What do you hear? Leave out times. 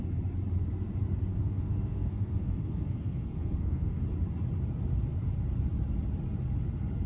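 A car driving at road speed, heard from inside the cabin: steady low road and engine rumble.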